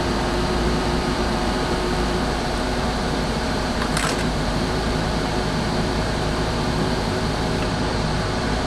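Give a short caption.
Steady electrical machine hum in a welding shop.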